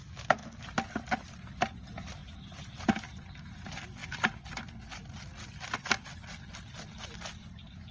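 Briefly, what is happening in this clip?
Irregular sharp clicks and clatters of live crabs rattling inside a wire-mesh crab trap as it is shaken and tipped over a plastic bucket, the crabs dropping into the bucket. A steady low rumble runs underneath.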